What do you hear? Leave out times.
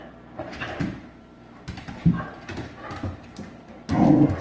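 A young dog whining in short bursts, several times over, as it lunges at a bug, with claws clicking on a hardwood floor.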